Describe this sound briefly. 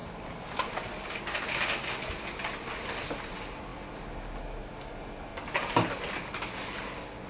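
A clear plastic bag being handled and crinkled over a glass, a steady crackly rustle.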